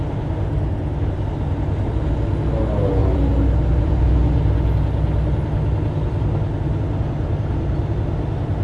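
International semi-truck's diesel engine and road noise, a steady low drone heard inside the cab while cruising at about 40 mph.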